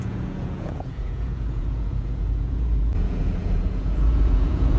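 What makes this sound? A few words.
vehicle interior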